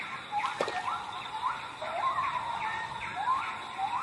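A bird calling over and over: whistled notes that each rise in pitch, about one and a half a second, some held briefly at the top. A steady high whine runs underneath, and there is a sharp click about half a second in.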